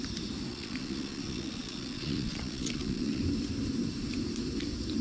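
Wood fire burning in a campfire grill: a few sparse crackles and pops over a low steady noise.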